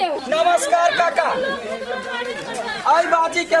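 A group of voices, children among them, shouting and chattering over one another.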